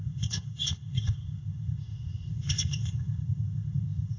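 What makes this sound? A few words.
bald eagle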